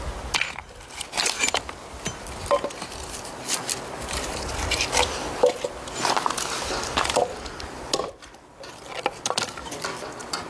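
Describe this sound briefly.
A hatchet splitting firewood on a chopping block.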